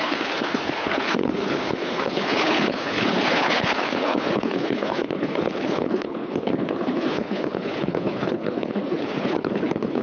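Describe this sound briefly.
Aerial fireworks display.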